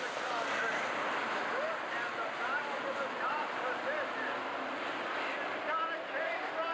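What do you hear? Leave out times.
A pack of dirt-track Sport Modified race cars running at speed, with many engines overlapping, each rising and falling in pitch as the cars throttle through the turns. The sound is loud and continuous.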